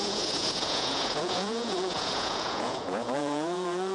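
Yamaha YZ125's two-stroke single-cylinder engine revving under changing throttle. The pitch dips and recovers, then drops away and climbs sharply a little after three seconds in as the rider gets back on the gas.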